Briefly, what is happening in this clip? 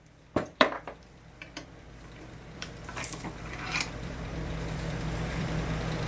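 A hammer tapping a thin steel pin punch set on a Champion CJ14 spark plug clamped in a bench vise, trying to drive its centre out.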